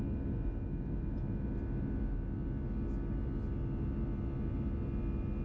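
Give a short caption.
Airbus A320 jet engines spooling up to takeoff thrust, heard from inside the cabin.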